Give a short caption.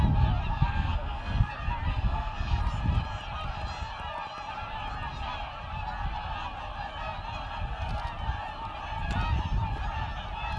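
A large flock of whooper swans calling together in a continuous chorus of overlapping honking and bugling.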